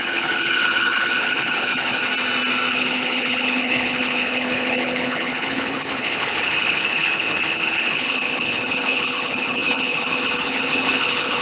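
Bandsaw running steadily while it cuts a curved line through a wooden board.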